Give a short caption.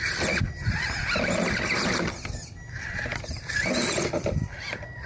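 Electric RC rock crawler's small 390 motor and gearbox whining at low speed in stops and starts, with tyres scraping and clicking over rock.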